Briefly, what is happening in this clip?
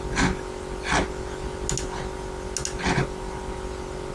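Computer mouse clicking.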